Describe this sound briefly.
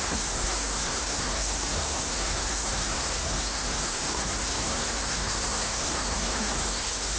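Television static.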